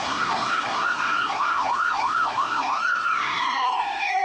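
Ambulance siren in a fast yelp, about three sweeps a second, then dropping into one long falling wind-down about three seconds in.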